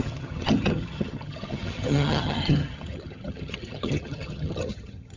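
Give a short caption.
Scattered knocks and thumps on the deck of an aluminium bass boat as a landed fish is handled in a landing net.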